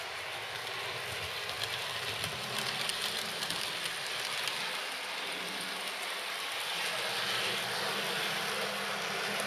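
OO gauge model two-car diesel multiple unit running along the layout track: a steady whir of the model's motor and wheels, with faint clicks as it runs over the rail.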